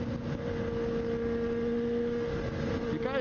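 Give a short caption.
Honda Hornet 600 inline-four engine running at high revs at highway speed, a steady high drone that climbs and eases slightly with the throttle, with wind rush over the helmet-mounted microphone.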